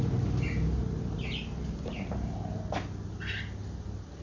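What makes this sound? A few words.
bird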